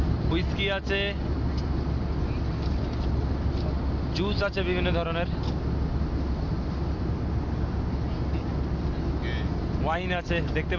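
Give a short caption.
Steady airliner cabin noise in flight: a constant low rumble of engine and air that does not let up.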